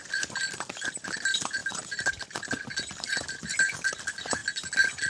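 Ponies' hooves clopping irregularly on a stony path at a walk.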